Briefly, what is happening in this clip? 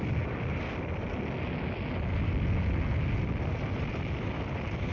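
Steady rush of wind on the microphone with engine and road noise from a motorcycle riding at speed on a highway.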